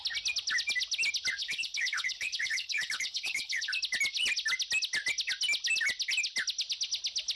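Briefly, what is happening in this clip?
Recorded calls of a bar-winged prinia (ciblek) and a yellow-vented bulbul (trucukan) played together: a loud, high-pitched chatter of rapid repeated chirps that barely pauses, broken only by a few short gaps where the recording is joined.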